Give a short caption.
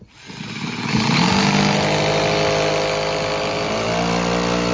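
Stihl chainsaw cutting into a peeled log rail, its engine pitch sagging and recovering as the chain bites the wood.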